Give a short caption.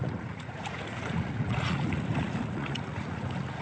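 Wind buffeting the microphone over water lapping against the side of a small boat at sea, a steady rumbling noise.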